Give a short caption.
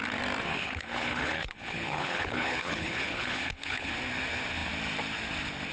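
2008 Yamaha YZ450F's single-cylinder four-stroke engine being ridden hard on a motocross track, its revs rising and falling again and again as the rider throttles on and off.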